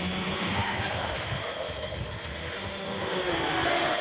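Brushless motors of a quadcopter (2282-12 motors on an aluminium Armattan CNC-355 frame) running in flight, with a steady hum and whining pitch that shifts as the throttle changes, falling near the end.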